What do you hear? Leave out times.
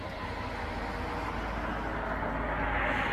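A vehicle passing by.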